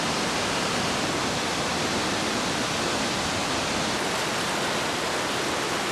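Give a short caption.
Waterfall and fast-flowing river rapids.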